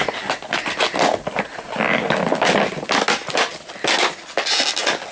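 Irregular rustling, crackling and clicking of a Rubik's Twist box being handled and pried open close to the microphone.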